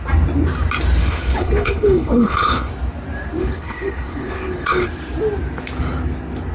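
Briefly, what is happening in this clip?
Metal spoon clinking and scraping on a china plate of rice and curry while eating, in scattered sharp clicks.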